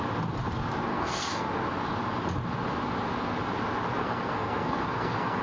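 Steady road and tyre noise inside a car cruising at freeway speed, with a brief hiss about a second in.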